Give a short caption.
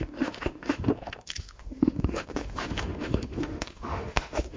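Close-miked chewing of spicy stir-fried octopus: a dense run of small clicks and smacks that drops off briefly a few times.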